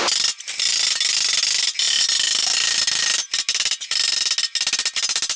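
Rapid, evenly spaced metallic ratcheting clicks, many per second, running with a few short breaks.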